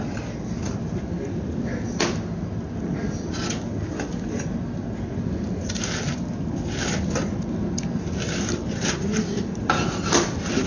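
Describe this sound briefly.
Wood fire burning in a metal drum stove, crackling and popping irregularly over a steady low background.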